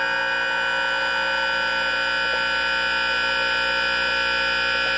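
LG inverter linear compressor running on the bench, driven by its inverter board: a steady buzzing vibration with a high whine over it. It is running as it should, which the technician takes, in theory, to mean it is working correctly.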